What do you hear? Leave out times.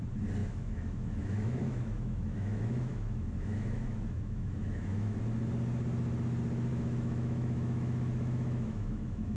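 1984 Chevy C10's mildly built 350 V8 running just after catching on a start from long storage, still a little flooded.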